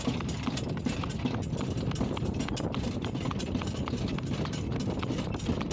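Horse's shod hooves clip-clopping quickly on asphalt as it pulls a cart, over a steady low rumble of the cart rolling along.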